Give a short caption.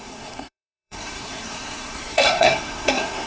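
Green chillies frying in a yogurt-spice masala in a pan with a steady sizzle.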